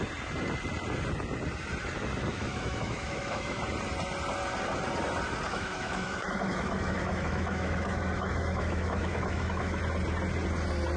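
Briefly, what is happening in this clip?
The Cat diesel engine of a 2023 Cat 313GC hydraulic excavator idling steadily.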